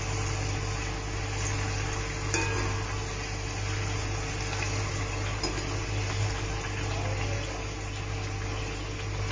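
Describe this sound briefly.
Comb-shaped kadakani dough frying in hot oil: a steady sizzle over a low hum.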